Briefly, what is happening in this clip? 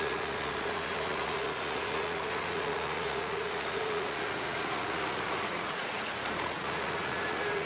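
Kubota M6040SU tractor's diesel engine running steadily under load as the tractor pushes mud with its front blade.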